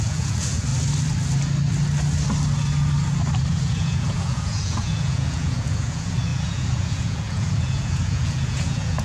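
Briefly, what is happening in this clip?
A steady low motor hum, like an engine running, with a faint hiss above it.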